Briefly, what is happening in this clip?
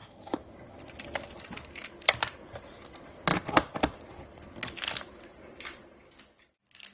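Small objects being handled and rummaged through: irregular clicks, knocks and some crinkling of plastic packaging.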